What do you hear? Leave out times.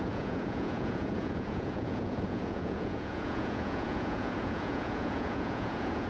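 A car driving at road speed.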